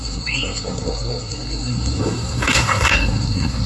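A thrown lasso landing on a wooden chair, with two sharp knocks about two and a half seconds in, over a steady chirring of crickets.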